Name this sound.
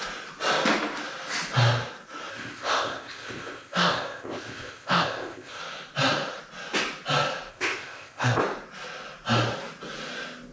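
breathing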